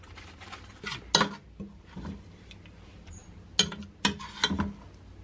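A metal spoon knocking and scraping against a stainless steel pot while scooping corn masa: one sharp clink about a second in, then three more in quick succession near the end.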